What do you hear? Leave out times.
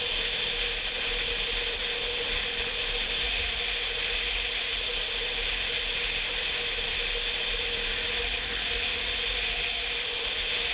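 Motorcycle cruising at steady motorway speed: a constant engine tone under heavy wind rush and low buffeting on the microphone.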